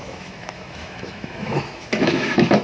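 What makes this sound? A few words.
rustling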